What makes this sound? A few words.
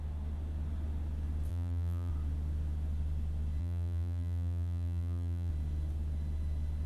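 low hum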